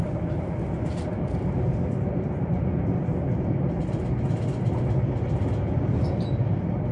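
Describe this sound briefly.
Steady low rumble of a Nuriro electric multiple-unit train running along the track, heard from inside the passenger car, with a few faint clicks and creaks.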